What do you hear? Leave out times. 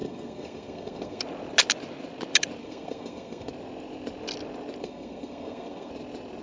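Dirt bike engine running steadily as the bike is ridden.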